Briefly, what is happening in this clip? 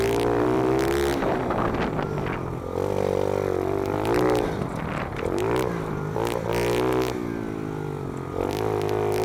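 Pit bike's small four-stroke single-cylinder engine with an FMF exhaust, revving up hard along the straights and backing off into the corners, over and over.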